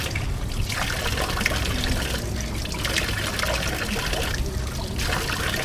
Kalemegdan, Belgrade - Cesma, crkva Sv. Petke, (Church St. Petka)
Belgrade, Serbia, 14 June 2011